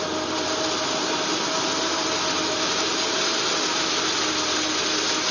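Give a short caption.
Diesel engines of heavy farm machinery running in a maize field: a John Deere tractor hauling a loaded silage trailer and a Claas Jaguar forage harvester.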